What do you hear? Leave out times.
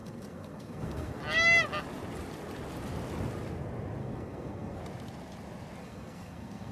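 Hand-held wooden goose call blown in short honks to lure incoming geese.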